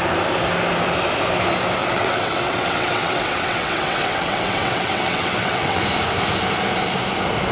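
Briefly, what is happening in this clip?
Boeing 737's CFM56 turbofan engines running at taxi power: a steady jet rush with faint whining tones that drift slowly in pitch.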